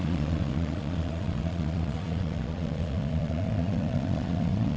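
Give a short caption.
Claas Jaguar 970 self-propelled forage harvester running under load while chopping standing corn for silage, a heavy continuous machine noise.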